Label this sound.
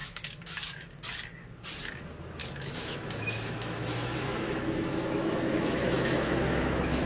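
spray can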